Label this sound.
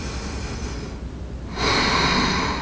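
breathing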